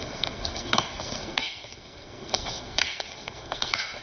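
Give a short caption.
Plastic clips of an ASUS 1025c netbook's screen bezel snapping into place on the lid as it is pressed on by hand: a dozen or so sharp clicks, irregularly spaced.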